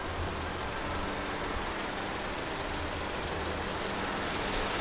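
Steady vehicle engine and traffic noise: a continuous low rumble under an even hiss, with no single event standing out.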